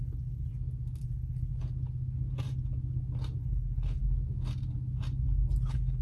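A neighbouring truck's engine idling, a steady low rumble heard from inside a car, which the eater calls really loud. Small clicks of a plastic spoon and of eating sit on top of it.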